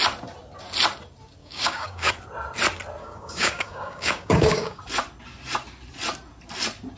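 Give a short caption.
Kitchen knife chopping cabbage on a wooden cutting board.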